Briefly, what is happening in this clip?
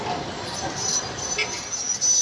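Tram cars rolling slowly past at close range, wheels running on the rails with a steady rumble.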